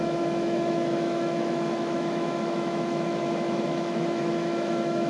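Mosquito Magnet Patriot Plus trap's fan running steadily, an even rush of air with a constant motor hum.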